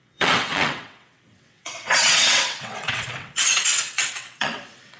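A ceramic dinner plate is set down with a clatter on a stainless-steel stovetop, followed by a longer scraping rattle. A quick run of metal clinks comes near the end, as a utensil is taken from a hanging kitchen rail.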